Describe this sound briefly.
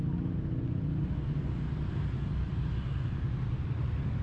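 Small motorcycle engine running steadily while riding along a street, with wind rushing over the microphone.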